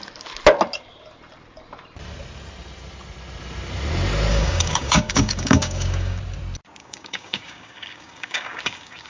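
A car tyre rolling slowly over small objects on pavement and crushing them with sharp cracks and crunches: a couple near the start, a louder cluster about four and a half seconds in over the low rumble of the rolling car, then fainter crackling.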